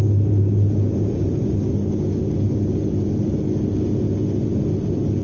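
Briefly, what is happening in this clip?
Passenger airliner's engines at takeoff power heard from inside the cabin, through the takeoff roll and climb-out: a loud, steady drone with a constant deep hum.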